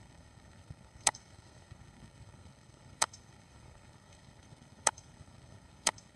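Computer mouse button clicked four times, each sharp click followed closely by a fainter one.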